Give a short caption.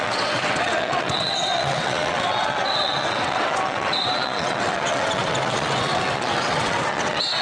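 Busy indoor volleyball hall.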